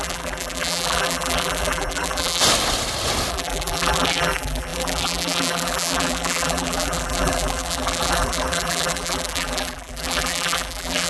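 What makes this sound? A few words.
wind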